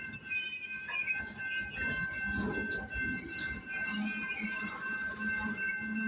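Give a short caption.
Tail end of a freight train rolling past, its wheels squealing on the rail in steady high-pitched tones over a low rumble with scattered knocks from the wheels.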